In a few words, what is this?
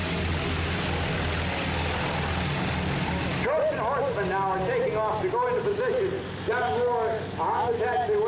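airplane engine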